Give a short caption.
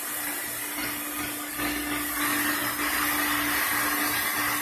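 Roboclean canister vacuum's motor running steadily.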